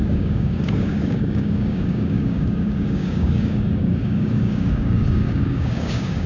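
Boat motor running with a steady low hum, with some wind on the microphone.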